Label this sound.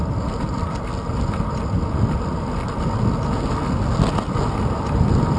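wind noise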